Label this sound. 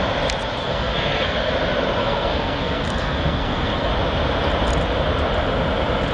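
jet engine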